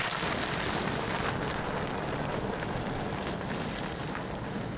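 Tyres of a loaded mountain bike rolling over a dirt and gravel track, a steady gritty noise that is loudest at first and fades as the bike moves off. One sharp click comes about four seconds in.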